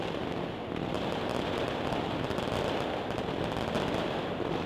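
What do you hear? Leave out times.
Fireworks going off in a dense, continuous barrage: rapid bangs and crackle from bursting aerial shells and spraying fountains.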